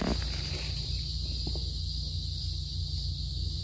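A steady, high-pitched chorus of insects in the woods. There is a crunch of a footstep on dry leaf litter just after the start, then fainter steps.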